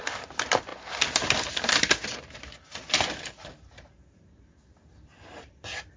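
Thin paper protective wrap being peeled and pulled off an iPad, crinkling and tearing for about four seconds, then a single light knock near the end.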